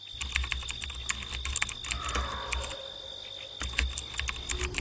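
Rapid, irregular clicking over a steady high-pitched tone and a low hum that comes and goes.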